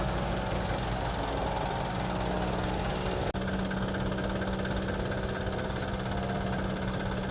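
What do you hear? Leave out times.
Engine idling steadily, running the whole time; the sound changes abruptly several times, the pitch and the low rumble shifting from one stretch to the next.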